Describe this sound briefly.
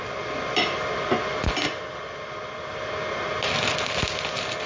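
Stick-welding arc crackling and sputtering from a 4 mm electrode on a small 450-watt Multipro inverter welder, with many sharp irregular clicks. The machine is too weak for a rod this thick: the arc is not big enough and, only if forced, burns without fusing properly.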